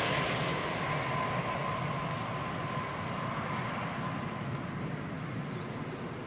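Boeing 757-200's jet engines rushing as the airliner comes in to land, with a steady whine that fades out about halfway through while the overall roar slowly dies away.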